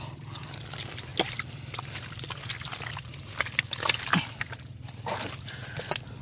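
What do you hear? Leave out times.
Wet mud and muddy water being worked by hand: squelching, sloshing and trickling, with scattered sharp clicks over a steady low hum.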